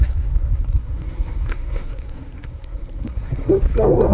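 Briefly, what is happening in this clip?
Specialized Rockhopper Comp 29 hardtail mountain bike ridden fast on dirt singletrack: wind rushing over the microphone and tyres rumbling on the dirt, with scattered sharp knocks and rattles of the bike over bumps.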